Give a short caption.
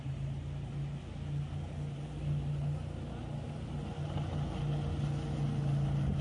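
Jet boat engine running as the boat powers up through river rapids.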